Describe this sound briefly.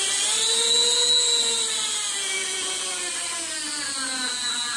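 Small 130-watt electric rotary tool (porting grinder) running with its flexible shaft attached, a steady motor whine.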